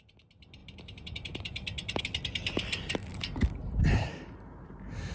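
Bicycle freewheel hub ticking rapidly as the bike coasts, then a phone falls off the bike and clatters on the road: a run of sharp knocks ending in one heavy thud about three and a half seconds in.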